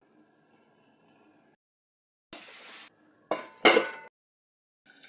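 Green chilli chutney mixture sizzling faintly in a kadai, in short snippets with silent breaks between, then a brief loud scrape and a steel plate set down on the kadai as a lid with a metallic clank that rings briefly, about three and a half seconds in.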